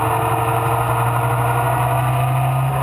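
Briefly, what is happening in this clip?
Mallock Mk8B racing car engine running hard at high revs under race conditions, its pitch rising and falling slightly.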